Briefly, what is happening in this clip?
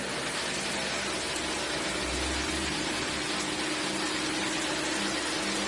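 Steady low hum over an even hiss of background noise, with no speech.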